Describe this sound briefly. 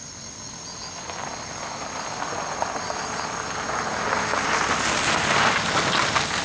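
A car approaching up a gravel drive.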